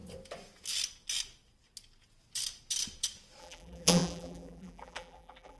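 A ratchet and socket clinking as they are handled and set onto the brake caliper's bolts: a handful of separate short metal clinks, the loudest about four seconds in.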